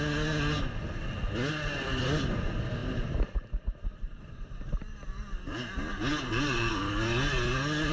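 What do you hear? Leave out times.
Yamaha motocross bike's engine at race pace, revving up and falling off again and again as the throttle is opened and rolled off.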